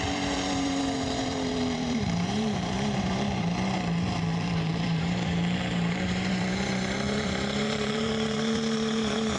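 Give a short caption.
Turbocharged diesel pickup engine held at high revs under full load while pulling a weighted sled.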